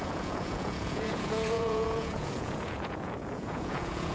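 Wind rushing over the microphone and motorcycle engine noise on a highway ride, a steady loud rumble. A short held tone rises out of it about one and a half seconds in.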